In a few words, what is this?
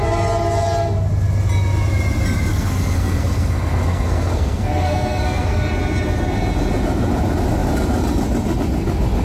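freight train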